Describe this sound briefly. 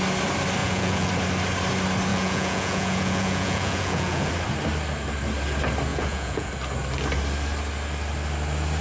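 Caterpillar D6R XL bulldozer's diesel engine running under load while dozing soil: a steady low drone whose pitch shifts a little.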